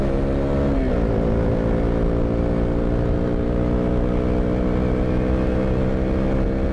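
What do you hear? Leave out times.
Motorcycle engine pulling under acceleration.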